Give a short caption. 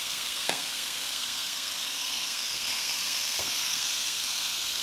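Strips of beans, carrot and green capsicum sizzling in hot oil in a nonstick frying pan as they stir-fry.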